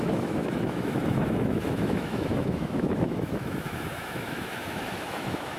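Wind buffeting the microphone over the steady wash of surf on a sandy beach, easing slightly about two-thirds of the way through.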